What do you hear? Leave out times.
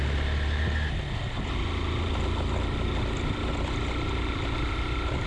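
Engine of a vehicle driving along a mountain road, running steadily with a low drone whose note shifts a couple of times.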